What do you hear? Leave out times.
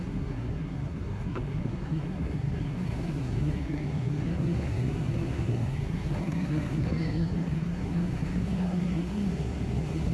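Street traffic noise: a steady low engine rumble that slowly grows louder.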